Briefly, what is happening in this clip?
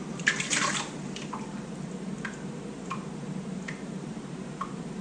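Straight razor being honed on a wet King 1000/6000 combination waterstone: quiet, wet strokes of the blade on the stone.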